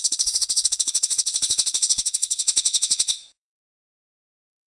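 Bird call recording: a loud, rapid, high-pitched chirping trill of evenly repeated notes, more than a dozen a second, lasting about three and a half seconds and cutting off abruptly.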